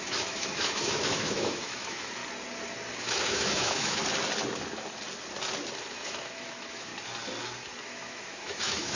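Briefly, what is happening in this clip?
Hoover vacuum cleaner running steadily while picking up a test mess, with a few louder rushes of noise along the way.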